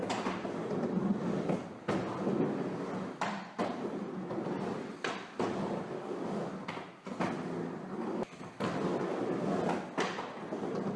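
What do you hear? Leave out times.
Skateboard wheels rolling on concrete ramps and a bowl, with frequent sharp clacks and knocks as the board strikes the ramp surface and coping.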